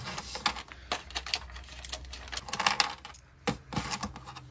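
Small hard plastic accessory pieces, the figure's effect parts, clicking and clattering against each other as they are picked up and handled by hand, in a quick irregular run of light clicks with a denser flurry a little past the middle.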